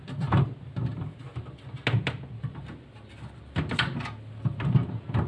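Hard plastic fridge-interior parts clicking and knocking as a hand tugs at a removable plastic piece in the compartment, trying to pull it out: a series of short, sharp knocks at irregular intervals.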